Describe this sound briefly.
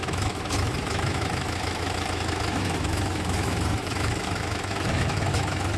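Swaraj 843 XM tractor's three-cylinder diesel engine running, heard from the driver's seat.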